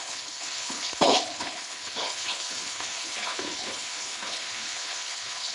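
Chilies, tomatoes, shallots and garlic sizzling in hot oil in a metal wok while a metal spatula stir-fries them, scraping and knocking against the pan. The loudest scrape comes a little under one and a half seconds in.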